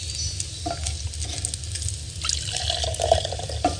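Blended green drink being poured through a sieve into a glass, the liquid trickling and dripping, with a couple of light clicks.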